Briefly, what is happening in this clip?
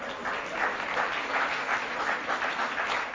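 Audience applauding.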